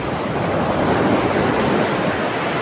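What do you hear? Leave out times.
Mediterranean Sea waves breaking and washing over a flat rock shoreline, a rushing surf that swells and eases in slow surges.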